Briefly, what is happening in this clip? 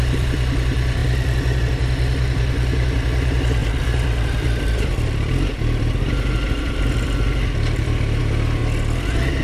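Yamaha FZ1's inline-four engine running steadily as the motorcycle rides along at low speed.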